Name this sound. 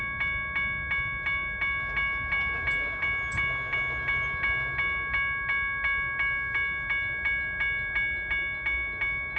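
train horn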